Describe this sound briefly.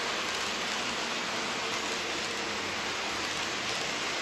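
Model freight train rolling past close by: a steady rushing hiss of the locomotive and many wagons' wheels running on the rails.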